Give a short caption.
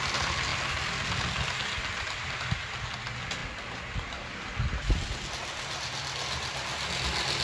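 HO-scale Jouef model train, led by a model of the 231 K 8 steam locomotive, running on the layout's track: a steady rolling whir and rail noise from the wheels and motor.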